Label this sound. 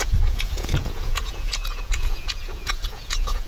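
clicks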